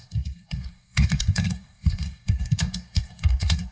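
Computer keyboard typing: a quick run of keystrokes about a second in, a short pause, then a longer flurry of keystrokes in the second half.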